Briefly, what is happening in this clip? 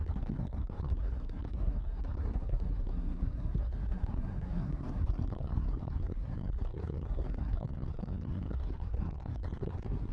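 Steady wind noise buffeting the microphone of a moving motorcycle, with the Bajaj Dominar's single-cylinder engine running underneath at a steady speed.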